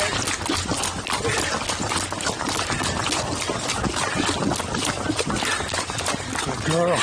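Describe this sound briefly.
Pack burro walking on pavement, its hooves clip-clopping steadily with a continual patter of clicks, heard close up from the pack saddle it carries.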